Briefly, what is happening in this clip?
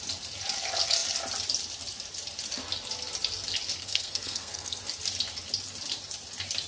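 Masala potato bondas deep-frying in hot oil in a kadai.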